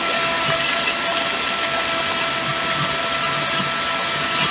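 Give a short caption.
Vitamix blender motor running steadily at its top speed, blending a liquefied ice-and-fruit smoothie: a loud, even whine with a hiss.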